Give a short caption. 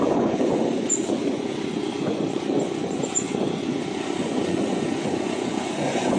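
Motorcycle engine running steadily while riding along at cruising speed, heard from the rider's own seat.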